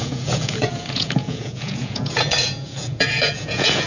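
Metal coins clinking and rattling irregularly as they are handled in a small metal tin, with a denser run of clinks in the second half.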